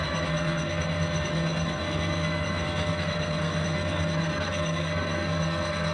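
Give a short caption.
Metal lathe running at low speed, a four-jaw chuck spinning a casting while the tool faces it off: a steady low hum of motor and gears with a steady whine, over the even scrape of the cut.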